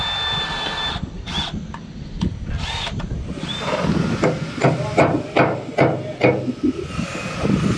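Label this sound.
hammer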